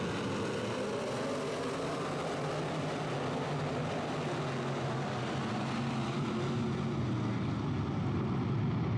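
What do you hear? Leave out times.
A pack of IMCA Modified dirt-track race cars running at race speed, their V8 engines blending into one continuous engine noise.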